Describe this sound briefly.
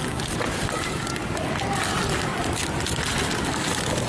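Lumps of dry cement crunching and crumbling between bare hands, with many sharp, irregular crackles.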